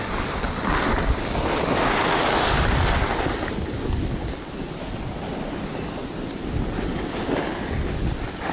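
Wind rushing over the microphone and skis hissing over snow during a downhill ski run. The rush swells about one and a half to two and a half seconds in and again near the end.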